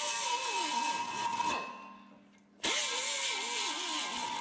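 Air die grinder with a red abrasive disc, the 'whizzy wheel', run twice in bursts of about two seconds against the rusty steel caliper mounting pads on the axle flange to shine them up. Its pitch wavers as the disc loads on the metal, and it spins down after each release.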